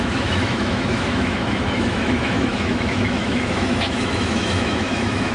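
Double-stack intermodal freight cars rolling past close by, a loud, steady noise of steel wheels running on the rails.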